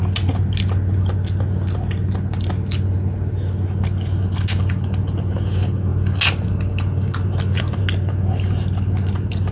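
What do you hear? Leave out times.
Close-miked eating: chewing and biting with scattered sharp crunchy clicks, a few of them loud, over a steady low hum.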